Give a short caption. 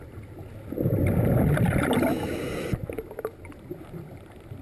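Scuba regulator exhaust.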